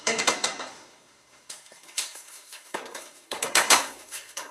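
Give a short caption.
Galvanized sheet-metal plenum panels clattering, scraping and banging as they are worked up into an S cleat on the ductwork: a quick, irregular run of knocks.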